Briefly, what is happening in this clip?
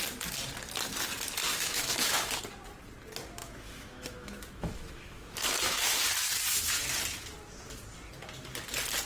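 Plastic pack wrappers of 2022 Bowman Draft Super Jumbo baseball card packs crinkling as they are handled and opened by hand. The crinkling comes in bursts.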